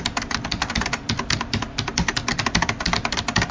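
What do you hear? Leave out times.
Rapid typing on a keyboard.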